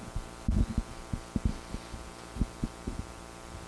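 A faint, irregular series of dull low thumps over near-silent background, the loudest about half a second in.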